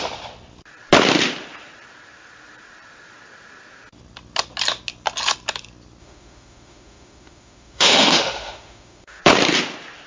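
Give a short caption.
Ruger American Ranch Rifle in .300 Blackout: a quick run of small metallic clicks as the bolt is worked.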